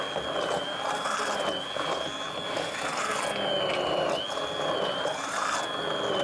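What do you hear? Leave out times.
Hand-held immersion blender running in a stainless steel saucepan, puréeing cooked onions and cherry tomatoes into a tomato sauce. Its high motor whine dips and recovers over and over as the blades bog down in the vegetables, with frequent knocking and rattling.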